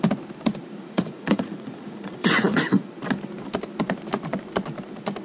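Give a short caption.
Typing on a computer keyboard: quick, irregular keystrokes.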